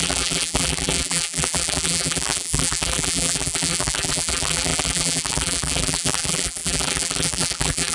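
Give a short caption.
Ganavel Fireworks 'Olympic Torch', a handheld firework torch, burning and spraying sparks with a steady, dense crackling hiss.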